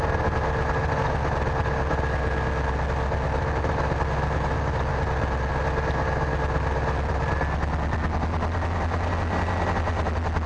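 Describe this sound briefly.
Piston engine and propeller of a single-engine light aircraft droning steadily, heard inside the cockpit.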